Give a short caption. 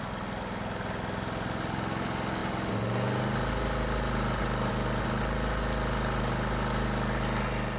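Generac GP3300i inverter generator's small single-cylinder engine running steadily, after its throttle-body stepper motor was replaced to cure a no-start.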